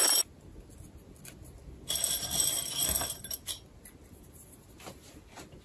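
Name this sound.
dog kibble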